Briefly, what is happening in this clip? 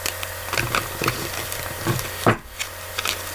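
Tarot cards being shuffled and handled: a run of small flicks and taps.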